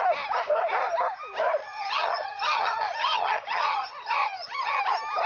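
A team of harnessed sled dogs barking, yelping and howling, many voices overlapping several times a second: the clamour of a team standing in harness, eager to be let go.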